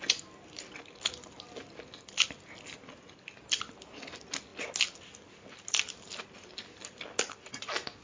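Close-miked eating sounds: biting into and chewing soft veg momos (dumplings), heard as an irregular scatter of short, sharp wet smacks and clicks.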